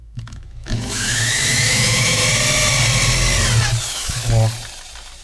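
Corded electric drill boring a hole through a piece of laminate flooring, running for about three seconds, its whine rising as it spins up and dropping away as it stops. A few light taps come before it.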